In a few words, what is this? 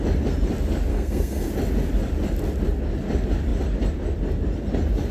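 subway train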